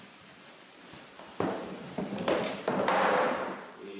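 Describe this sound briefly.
Plastic packaging crinkling and a cardboard carton rustling and bumping in irregular bursts as a bagged pressure washer is handled and pulled out of its box.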